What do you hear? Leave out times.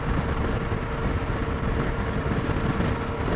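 Motorcycle cruising at a steady speed, heard from the rider's seat: steady wind rush buffeting the microphone over a constant engine drone.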